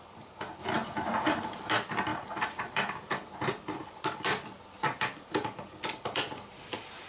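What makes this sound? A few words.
plastic toy parts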